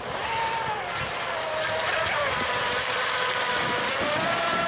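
Electric RC speedboat with a Lehner brushless motor running flat out, a high whine that dips and rises in pitch with the throttle and grows steadily louder.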